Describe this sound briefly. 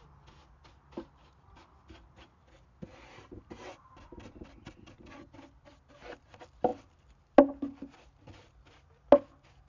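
A brush scrubbing the bare wooden inside of a beehive box, sweeping out dirt and debris, with irregular sharp knocks as it strikes the floor and walls.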